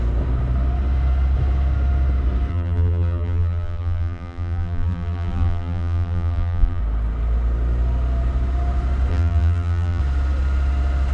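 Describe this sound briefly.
Car driving along a road: a steady low rumble of engine and road noise, with a faint engine tone that comes and goes.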